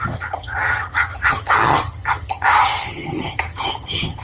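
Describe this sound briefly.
A small child making pretend eating noises with a wooden toy sandwich held against her mouth.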